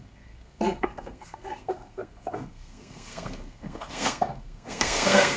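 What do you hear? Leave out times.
Pokémon trading cards being gathered up by hand: soft clicks and paper rubbing.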